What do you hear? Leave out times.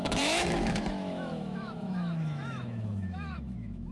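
A sports car's engine revved hard with sharp crackles from the flaming exhaust.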